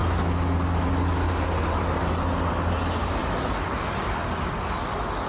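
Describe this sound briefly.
Radio-controlled model cars running on an off-road dirt track: high-pitched motor whines rise and fall again and again as the cars accelerate, brake and pass.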